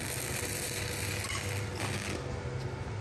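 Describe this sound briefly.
Stick (MMA) arc welding with a JLD MMA200 inverter welder.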